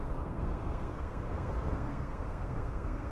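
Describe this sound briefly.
Steady wind and road noise of a moving motorcycle, heard from the rider's own position, with a deep rumble under an even rush.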